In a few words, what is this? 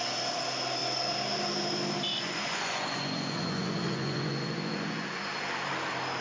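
truck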